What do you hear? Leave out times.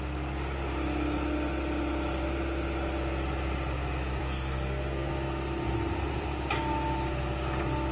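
Kobelco excavator's diesel engine running steadily while the machine works, with a higher whine that comes and goes and three sharp knocks.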